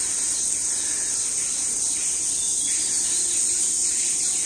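Steady, high-pitched drone of an insect chorus in woodland.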